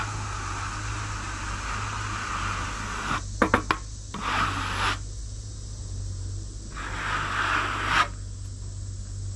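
Wood scraping and rubbing against wood in several rough strokes, the last cutting off sharply, with a few sharp clicks in the middle, over a steady low hum.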